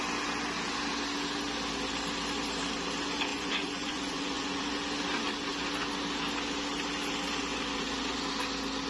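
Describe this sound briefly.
Caterpillar E120B hydraulic excavator's engine running steadily under working load while it digs and swings.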